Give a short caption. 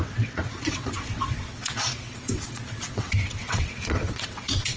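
A dog tugging and nosing at a plastic bag, making irregular crinkling and rustling of plastic.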